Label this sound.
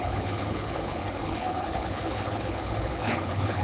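hum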